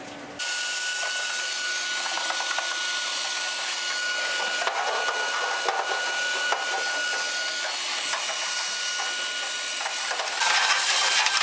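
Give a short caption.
Vacuum cleaner running steadily with a high whine as it sucks years of debris out of an old car's floor and seats.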